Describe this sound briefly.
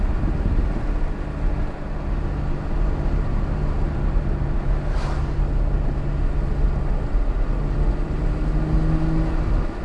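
BMW M2's turbocharged straight-six engine running under way with road noise, mostly holding steady revs.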